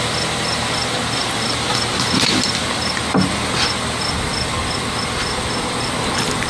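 A cricket chirping steadily in the background, a short high chirp repeated two or three times a second. About halfway through come a few light clicks and then one sharp knock, the loudest sound.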